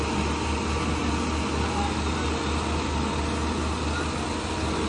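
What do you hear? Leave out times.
Two diesel farm tractors, one a Massey Ferguson, running hard at full throttle under heavy load as they pull against each other in a tug-of-war, with rear tyres spinning and digging into the dirt. The engine noise is steady and loud throughout.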